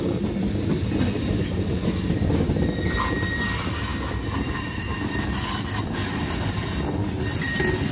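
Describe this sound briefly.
Loaded lumber flatcars rolling on curved track, steel wheels rumbling steadily with high flange squeals that come and go as the wheels grind through the curve.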